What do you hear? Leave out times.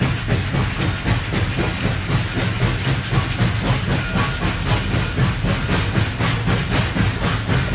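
Steam locomotive chuffing at a steady running pace, each even, rapid beat carrying a hiss of exhaust steam.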